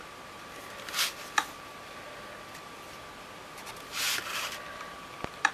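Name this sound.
pen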